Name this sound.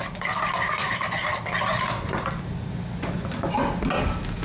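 stirring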